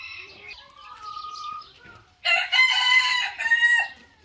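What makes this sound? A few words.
chicken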